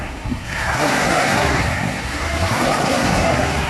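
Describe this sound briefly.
Small sea waves breaking and washing up a sandy shore.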